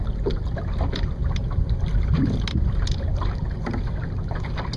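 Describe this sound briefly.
Wind buffeting the microphone in a steady low rumble, with water lapping and splashing irregularly against a small sailboat's hull.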